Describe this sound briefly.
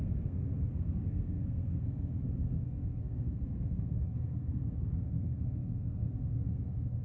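A small aerobatic biplane's piston engine idles steadily on the ground, a low rumble heard from inside the cockpit.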